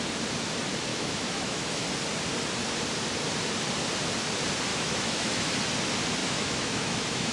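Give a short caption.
Steady, even rushing noise with no distinct events, fuller in the low range.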